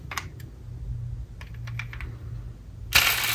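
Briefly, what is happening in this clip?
Die-cast metal model cars being handled: clusters of small clicks and metallic taps as the doors are worked and the cars are moved in and out of the box.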